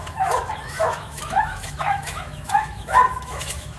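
A spoon stirring a dry borax and sugar mix in a plastic container, in short scraping, squeaky strokes about twice a second.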